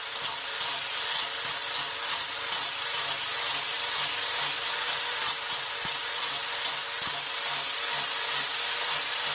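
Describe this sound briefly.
Electric angle grinder with a sanding disc running against the steel blade of a forged knife, a loud steady high whine with a rasping edge as the disc works the metal.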